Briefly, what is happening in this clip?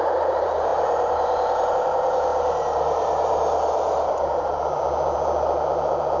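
Steel radio-controlled scale model of a Hanomag 66C wheel loader running as it drives and works in sand, a steady mechanical drone with rattle. Its pitch dips and climbs back a few times.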